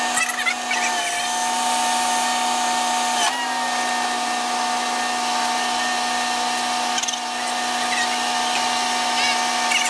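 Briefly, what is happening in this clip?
Truck-mounted crane running while it lowers a heavy load.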